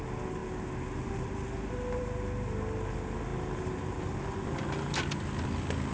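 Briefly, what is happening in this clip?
A group of cruiser motorcycles riding together, their engines running with a steady low rumble.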